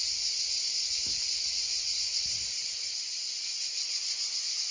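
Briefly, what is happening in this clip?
Cicadas droning in a dense, steady, high-pitched chorus.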